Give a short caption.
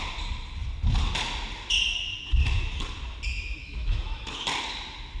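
Squash rally.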